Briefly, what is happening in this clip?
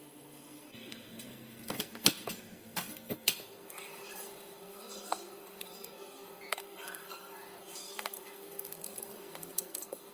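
Clinks, taps and scrapes of kitchen utensils against a stainless-steel mixing bowl, scattered and irregular, over a steady low hum.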